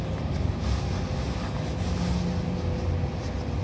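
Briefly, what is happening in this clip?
Passenger train running along the line, heard from inside the carriage.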